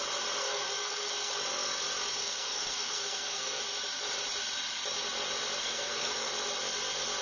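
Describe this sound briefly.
Electric stone saw running with its wet blade cutting through a rough stone pressed against it by hand: a steady, loud high-pitched hiss over the motor's constant hum.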